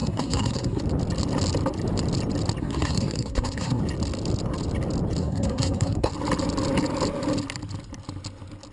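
Specialized Rockhopper Pro mountain bike riding fast down a dirt trail, heard from a handlebar-mounted camera: a steady rumble of tyres over rough ground with frequent rattling knocks from the bike. It dies down near the end.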